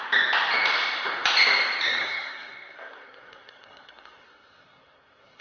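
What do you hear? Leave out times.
Table tennis rallies.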